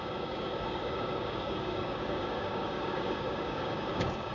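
Volvo semi-truck's diesel engine running steadily, heard from inside the cab, with a single short click about four seconds in.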